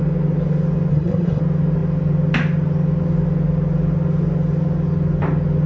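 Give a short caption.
Food containers and kitchenware being handled.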